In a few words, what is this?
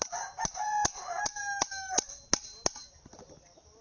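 hammer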